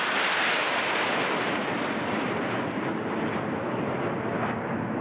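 A formation of jet aircraft flying overhead: a loud, steady rushing jet noise, brightest in the first second or so.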